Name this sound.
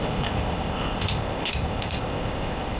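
computer mouse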